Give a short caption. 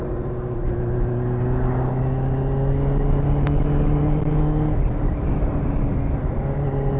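Sports motorcycle engine with a new exhaust, accelerating away and changing up through the gears: the engine note rises, drops back at each of several gear changes and climbs again. Wind noise runs under it.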